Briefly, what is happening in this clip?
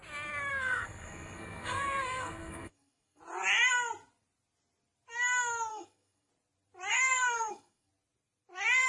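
Domestic cat meowing. Two meows come over background noise.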